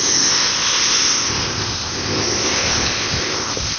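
Compressed-air paint spray gun hissing steadily as it sprays primer.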